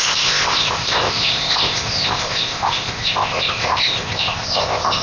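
Birds chirping: a quick, uneven run of short, high notes, each falling in pitch, a few every second.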